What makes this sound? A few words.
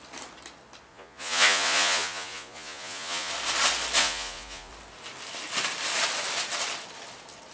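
tissue paper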